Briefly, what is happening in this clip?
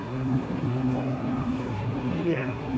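Taiwan Railway EMU800-series electric commuter train pulling out of an underground station, its traction motors whining in rising tones as it gathers speed over a steady low hum and wheel rumble.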